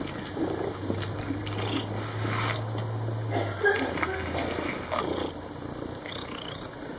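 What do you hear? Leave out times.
Cat purring steadily while rubbing its face and head against a handheld wire slicker brush, with irregular scratchy strokes as the bristles rake through its fur.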